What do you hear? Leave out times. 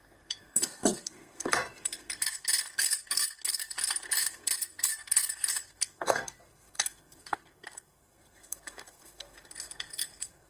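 Metal clinks and knocks from a steel G-clamp being unwound and handled on a motorcycle front brake caliper.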